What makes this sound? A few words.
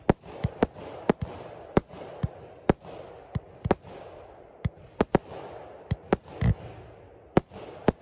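firework cake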